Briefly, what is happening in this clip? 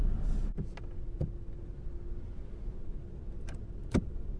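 Scattered light clicks and rustling from hands handling a car's rear-seat upholstery and door trim.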